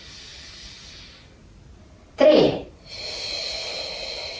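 A woman breathing audibly through the mouth during a resistance-band arm raise: a long soft breath, then a short spoken word about halfway through, then another long breath.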